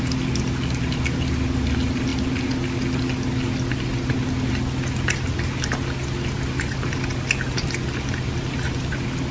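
Domestic cat eating wet raw rabbit meat from a paper plate: scattered small wet clicks and smacks of chewing and licking, over a steady low hum.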